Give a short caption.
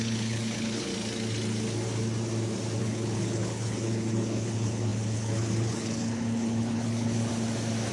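Kubota ZG222 zero-turn mower with a Cyclone Rake leaf vacuum in tow, the engines running steadily at working speed: a low engine drone with a high hiss of air above it.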